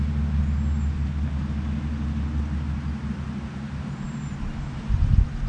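Small engine running steadily with a low hum. A brief louder low rumble comes near the end.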